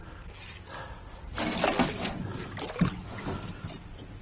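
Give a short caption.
A netted redfish splashing in the water beside a canoe, in irregular surges, with a few sharp knocks of gear against the canoe's hull.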